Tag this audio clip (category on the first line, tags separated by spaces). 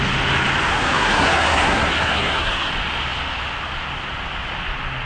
Sound effects > Vehicles
rainy field-recording automobile car drive vehicle